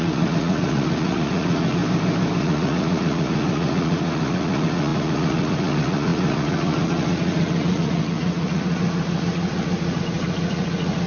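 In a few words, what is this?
truck engine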